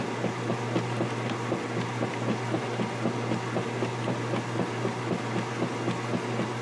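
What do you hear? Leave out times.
KitchenAid direct-drive top-load washing machine agitating a load in water.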